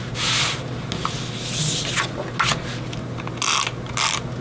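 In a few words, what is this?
tape runner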